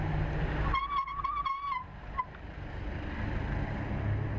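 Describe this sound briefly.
Motorcycle engine running with wind and road noise while riding slowly in traffic.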